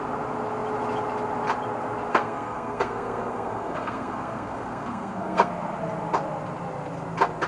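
SOR NB 12 city bus running, a low steady drone with a slight shift in pitch about two-thirds of the way through. Over it come sharp single clicks in short runs about two-thirds of a second apart, the first about one and a half seconds in.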